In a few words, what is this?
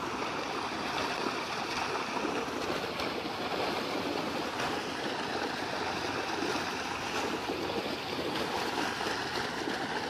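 water splashing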